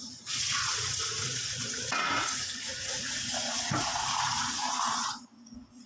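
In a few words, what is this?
pot lid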